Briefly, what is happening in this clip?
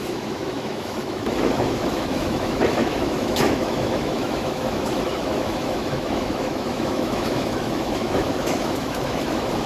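Skylink automated people mover car running along its guideway, heard from inside the car: a steady running noise.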